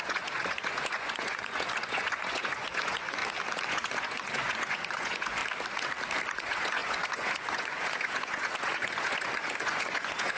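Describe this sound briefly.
Theatre audience applauding steadily, a dense crackle of many hands clapping at the curtain call.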